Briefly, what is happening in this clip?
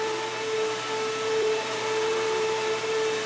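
Bissell Cleanview Helix bagless upright vacuum running on carpet.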